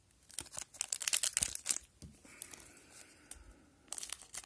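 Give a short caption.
Wrapper of a hockey card pack being torn open and crinkled, in two spells of crackling.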